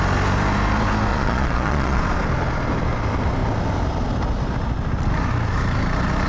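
KTM Duke 390's single-cylinder engine running at low road speed under steady wind rush on a helmet-mounted camera, the engine note dropping a little about one and a half seconds in as the bike slows.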